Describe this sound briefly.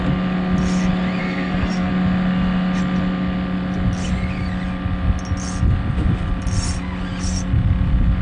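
A boat engine running steadily, a constant low hum that holds one pitch.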